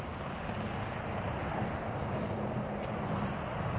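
Steady drone of a vehicle engine running, over the even hiss of road noise.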